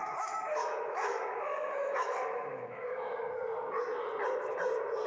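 A group of dogs barking continuously, many voices overlapping in a steady din.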